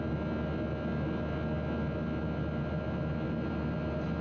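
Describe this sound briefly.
Steady cabin noise of a Boeing 737 in the climb after takeoff: an even rush of airflow and CFM56 turbofan engine noise, with several constant whining tones held over it.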